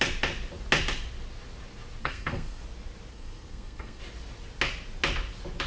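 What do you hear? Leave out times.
Chalk on a blackboard while words are written: a dozen or so short, quiet taps and scrapes in irregular groups.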